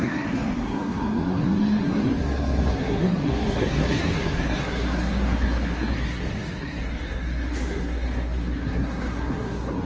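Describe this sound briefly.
Road traffic: cars driving by, a steady hum with low rumble.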